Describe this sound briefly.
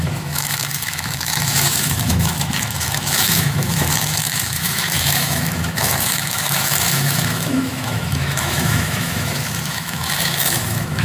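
Hand-cranked metal meat grinder crushing dry wafer pieces: a continuous, irregular crackling crunch as the crank turns.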